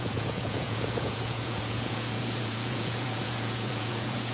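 A small boat's engine running steadily under way, a constant low hum.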